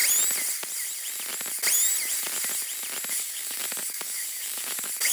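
Solvent sprayed through a long nozzle into a hybrid battery cooling fan's blower housing: a steady hiss, with faint rising-and-falling tones recurring every second or two.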